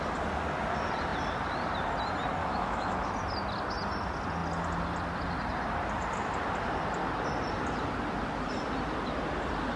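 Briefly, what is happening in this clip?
Steady hum of an electric multiple unit standing at a station platform, with small birds chirping over it in short scattered calls.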